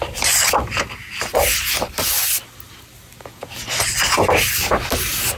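Thick paper pages of a coloring book being handled and turned by hand: several faint soft swishes and rustles, with a few light ticks of the paper.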